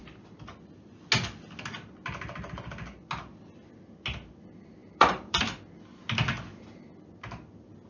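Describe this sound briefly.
Computer keyboard typing in short, irregular bursts of keystrokes with pauses between them.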